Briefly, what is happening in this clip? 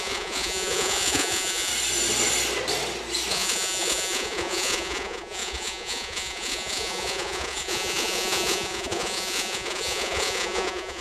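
MST RMX 2.0 electric RC drift car running on a concrete floor.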